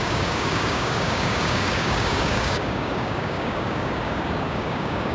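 A river rushing steadily over rock at the top of a waterfall, as a loud, even roar. About three seconds in, the hiss turns slightly duller.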